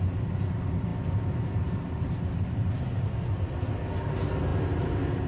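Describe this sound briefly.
Bombardier-built New York City subway car running on the rails, heard from inside the car: a steady low rumble with faint scattered ticks.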